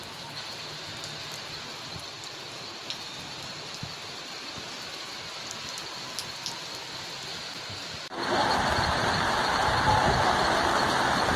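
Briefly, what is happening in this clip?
Steady light rain with a few sharp drips ticking.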